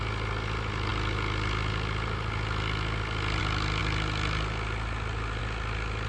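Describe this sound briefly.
Mahindra Yuvo 575 DI tractor's diesel engine running steadily under load, driving a Shaktiman Champion rotavator whose blades churn through the soil.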